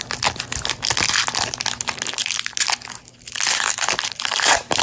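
Foil Pokémon booster-pack wrapper crinkling and tearing as it is pulled open by hand, with a short pause a little after three seconds in.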